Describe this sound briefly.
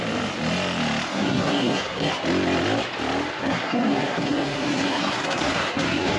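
Off-road dirt bike engines revving in repeated throttle bursts under load on a steep forest climb, the pitch rising and falling with each blip.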